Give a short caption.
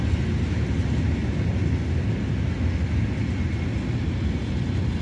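Freight train of tarpaulin-covered wagons rolling past: a steady low rumble of wheels on the rails.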